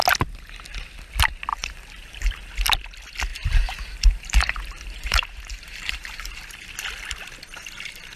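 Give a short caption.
Sea water sloshing and gurgling at the surface.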